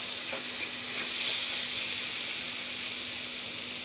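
Chopped onion, tomato, ginger and garlic masala sizzling steadily in groundnut oil in an aluminium kadai, with a few light scrapes of a wooden spatula as turmeric is stirred in.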